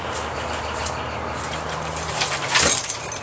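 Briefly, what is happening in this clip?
Tree branches and leaves rustling and knocking as a person hangs from and swings on them, with irregular snaps and crackles.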